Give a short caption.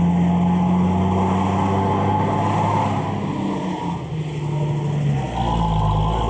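Motor vehicle engine running steadily.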